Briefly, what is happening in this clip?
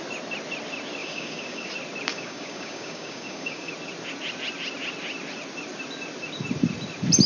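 Steady rushing of the Brooks River.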